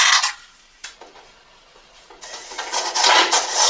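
Spot weld splitter being worked between two spot-welded steel sill panels: short spells of metal scraping against metal, one at the start and another from about two and a half seconds in, with a quiet gap between.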